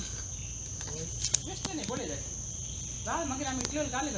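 Crickets chirping in a steady, high, continuous trill, with a single sharp click about one and a half seconds in.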